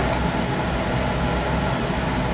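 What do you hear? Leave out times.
Steady fan-like hum, likely lab ventilation. Over it come a few faint glass clinks as a conical flask of ethyl acetate is swirled over granular sodium sulfate drying agent.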